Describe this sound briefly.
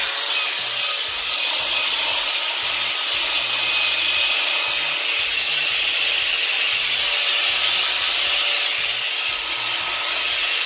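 Electric wall sander with a rotating sanding head, running on newly replaced carbon brushes.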